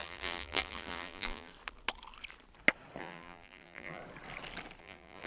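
Snow crust crunching in irregular crunches and clicks: a hard crust breaking through onto a soft layer underneath.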